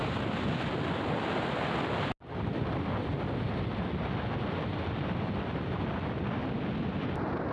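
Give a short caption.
Steady wind rushing over the microphone of a moving motorcycle.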